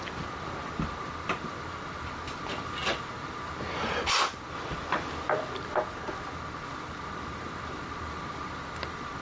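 Light metallic clicks and taps as a small brass valve stem is handled and test-fitted into a steel collet block, with one louder knock about halfway through. A faint steady hum runs underneath.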